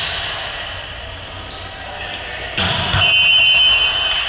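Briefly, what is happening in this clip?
Volleyball being struck during a rally in a large gym.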